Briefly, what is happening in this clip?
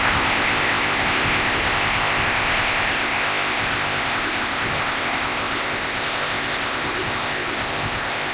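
Heavy tropical downpour: a steady, even hiss of rain falling in torrents.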